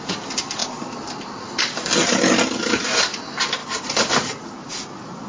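A cardboard box being handled and opened by hand: scattered clicks and scrapes of fingers and packing on the cardboard, with one sharp knock about two seconds in and a short stretch of rustling after it.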